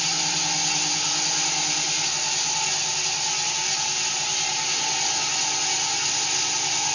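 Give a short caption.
Wide-cut bandsaw mill running through a cut in a silver maple log: a steady, loud hiss of the blade in the wood over the mill's motor hum.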